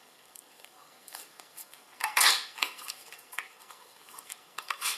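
A small cardboard cosmetics box being handled and opened by hand: scattered light clicks and rustles, with one louder rustle about two and a half seconds in.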